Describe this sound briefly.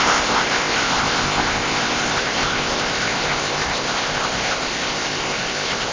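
Steady rain, an even hiss with a faint patter of drops.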